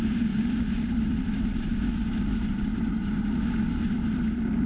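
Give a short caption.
Steady wind rush and tyre rumble from a time-trial bicycle riding at speed on asphalt, heard through a bike-mounted GoPro Hero3 with wind buffeting its microphone.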